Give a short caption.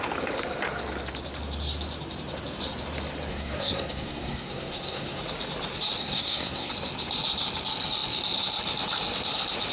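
G-scale garden railway freight wagons rolling past on the track: a rushing hiss full of quick clicks from the wheels over the rail joints.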